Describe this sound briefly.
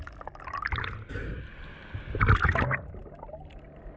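Water gurgling and bubbling around a submerged camera in shallow surf, irregular and noisy.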